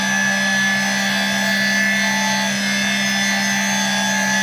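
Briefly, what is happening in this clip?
A mini lathe running steadily at speed, its motor and drive giving a constant hum with a high whine over it, as it spins a brass rod ready for drilling from the tailstock.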